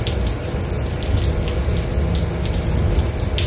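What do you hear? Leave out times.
Steady rain with water running and dripping, and many sharp ticks of drops striking close by. A faint steady hum lies underneath.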